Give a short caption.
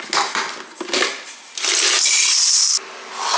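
Plastic cereal container clicked open and handled.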